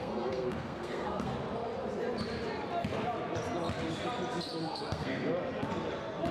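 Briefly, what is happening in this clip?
Basketball game sounds echoing through a sports hall: a ball bouncing on the court floor again and again, with players' and spectators' voices calling out.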